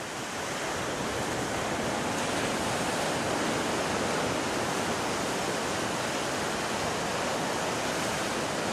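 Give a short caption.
Sea surf breaking and washing over a rocky shore.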